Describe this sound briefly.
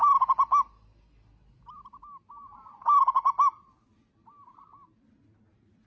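Zebra dove (perkutut) cooing steadily.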